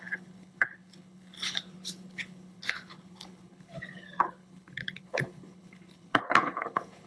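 Small plastic toy pots clicking and tapping as a lid is worked and the pots are set down on a table, with light crinkling of plastic; the loudest knocks come a little past halfway.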